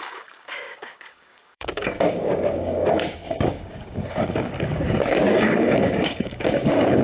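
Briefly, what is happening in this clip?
Skateboard sounds over several cuts.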